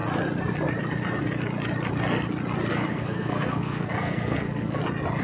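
Motorcycle engine running steadily at a cruise, with wind noise over it.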